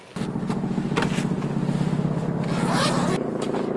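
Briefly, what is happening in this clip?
Stir-fry sizzling faintly in a cast-iron skillet, with scattered clicks and scrapes of a utensil against the pan and plate as it is served.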